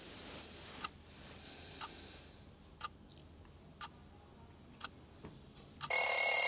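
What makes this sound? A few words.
alarm clock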